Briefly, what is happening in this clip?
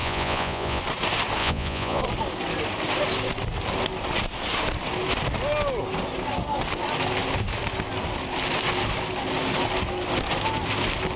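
Small motorboat's engine running steadily at speed under a dense rush of water, with spray splashing up over the side and onto the boat.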